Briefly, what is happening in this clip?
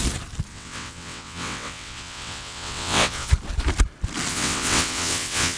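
Dry foam massage sponges squeezed and rubbed close to the microphone: a continuous scratchy, crackly rustle with a few soft thumps of handling and short pauses between squeezes.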